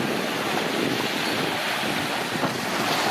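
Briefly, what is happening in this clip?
Sea waves washing over a surfaced submarine's low deck, with wind buffeting the microphone.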